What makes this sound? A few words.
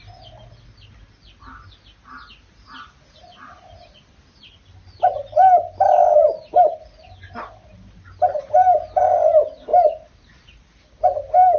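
dove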